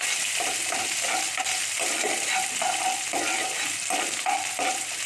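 Onions, curry leaves and green chillies sizzling in hot oil during the tempering (tadka) stage, with a steel spoon scraping and clinking against the pan about twice a second as it is stirred.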